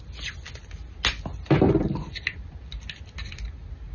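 Black PVC electrical tape being wrapped round a cable sheath and torn off the roll, with a sharp click a little over a second in and a louder knock just after; light handling rustles around them.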